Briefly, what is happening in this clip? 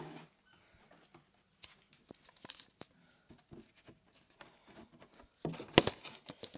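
Hands handling plastic laundry items at a front-loading washing machine: scattered rustles and light clicks.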